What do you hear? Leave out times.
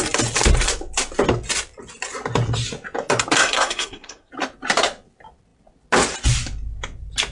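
Hands opening a trading card pack.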